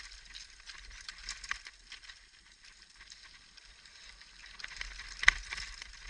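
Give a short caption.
Mountain bike descending a rocky, gravelly trail: tyres crunching over loose stones, with continual rattling and clinking of the bike and a low rumble throughout.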